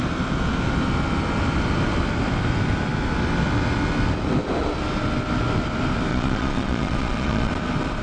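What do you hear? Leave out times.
Yamaha MT-03 motorcycle cruising at a steady pitch in a high gear, with heavy wind and road noise on the helmet microphone.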